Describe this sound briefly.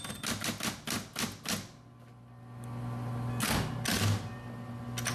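Smith Corona Coronet Super 12 electric typewriter being typed on: rapid runs of keystrikes in bursts with short pauses between, over the steady hum of its running motor.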